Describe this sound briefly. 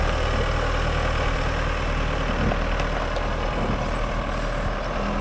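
Holden Colorado diesel ute crawling over rough rocky ground towing an off-road camper trailer: a steady low engine drone.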